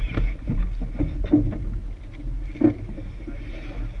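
Knocks and thuds from a small sailboat and its gear as it is handled alongside a wooden dock, the two clearest about one and a half seconds in and near three seconds, over a steady low rumble.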